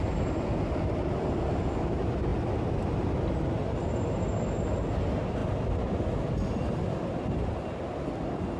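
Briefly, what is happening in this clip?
Busy city-street ambience.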